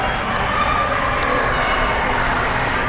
playing a gong in a shop in the Chinese culture center, Calgary